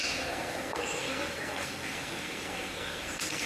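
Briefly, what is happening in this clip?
Woodland ambience.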